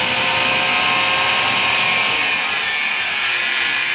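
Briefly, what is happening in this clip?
Handheld power tool cutting into a mini bike's steel frame.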